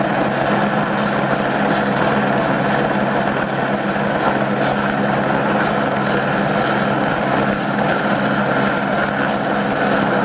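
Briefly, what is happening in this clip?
Helicopter hovering close by, a steady drone of rotor and engine.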